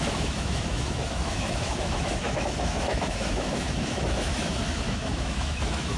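Passenger train running at speed, heard from aboard: a steady rumble and rush of wheels on track, with a few sharper clacks about halfway through.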